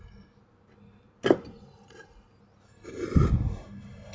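Handling noise from a hand-held phone camera: a sharp click about one and a half seconds in, then a low, muffled rumble near the end.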